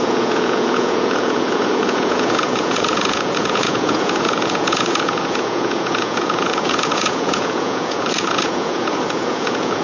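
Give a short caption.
Steady hum of a car's engine and tyres heard from inside the cabin while driving slowly, with irregular clicks and rattles from the interior or camera mount over road bumps.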